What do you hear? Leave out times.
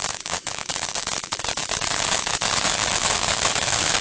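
Kimbolton 'Stalagmite' ground fountain firework burning.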